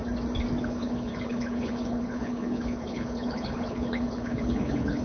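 Aquarium air stone bubbling, with small drip-like pops and trickles over a steady low hum.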